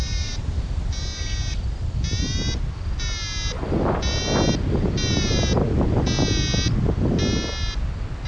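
A paragliding variometer beeping, about ten short pitched beeps roughly a second apart: the climb tone that signals the glider is rising in lift. Wind rushes on the microphone under the beeps and grows louder from about four seconds in.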